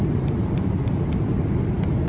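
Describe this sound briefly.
Steady low rumble of a jet airliner's cabin in flight, with a few light clicks over it.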